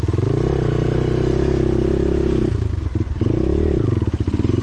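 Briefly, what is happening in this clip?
Dirt bike engine revving up and down, its pitch rising and falling constantly as the throttle is worked.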